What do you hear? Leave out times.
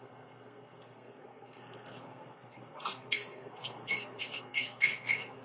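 Chopsticks clinking and tapping against a bowl while noodles are picked up and eaten.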